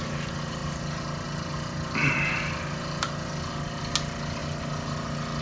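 Two faint, sharp pops about a second apart from the patient's foot joints during a chiropractic foot adjustment, over a steady low mechanical hum. A short breathy hiss comes just before the pops.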